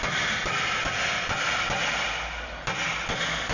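Sharp metallic knocks, about two a second with one short pause past the middle, each ringing briefly: hammer strikes on steel as the crossmember and engine mounting are knocked back into place.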